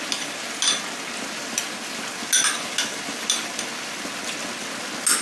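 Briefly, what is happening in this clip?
A metal spoon clicking lightly against a small glass bowl: a handful of scattered taps with quiet between them.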